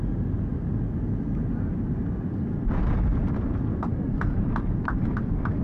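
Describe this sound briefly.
Airbus A320 cabin noise during the landing: a steady rumble of engines and airflow.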